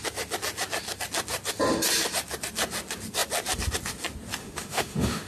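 A small knife sawing through the strands of a thick twisted natural-fibre rope: a fast run of short rasping strokes, about seven a second, with a louder scrape about one and a half seconds in. The frayed, broken end is being cut back before the rope is spliced.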